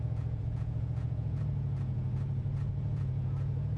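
A Jeep's engine running steadily at low revs.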